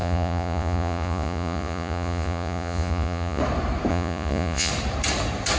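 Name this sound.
footsteps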